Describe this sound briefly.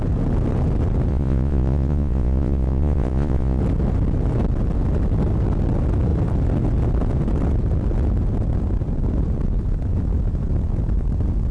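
Steady, loud rumble of an NSX driven at speed on track, heard inside the cabin: its mid-mounted V6 engine under load mixed with tyre and wind noise.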